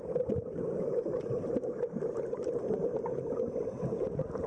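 Underwater sound picked up by a camera below the surface: a steady, muffled rush of moving water with scattered faint clicks.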